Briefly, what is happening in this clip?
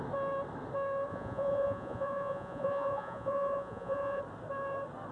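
Fire tanker truck running on the road.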